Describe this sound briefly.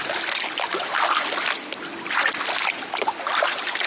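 Kayak paddle dipping and splashing in the water, with water trickling and dripping in quick, irregular splashes.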